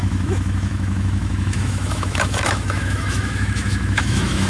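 Can-Am Outlander ATV engine running steadily while the quad sits hung up on a fallen branch, with two sharp knocks around the middle.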